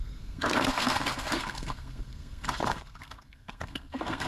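Water splashing and sloshing in three short bursts, the first and longest lasting over a second.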